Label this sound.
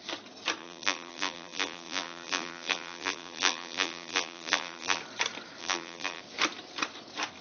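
stirring utensil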